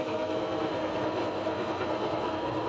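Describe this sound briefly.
Snack-chip production line machinery running: a steady mechanical hum with several held tones and no change in level.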